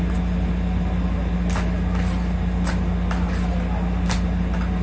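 Several sharp plastic clicks and taps as cats bat the balls around a plastic cat track-tower toy, over a steady low hum.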